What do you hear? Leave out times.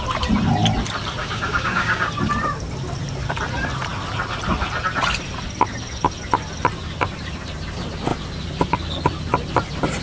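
Outdoor food-prep sounds.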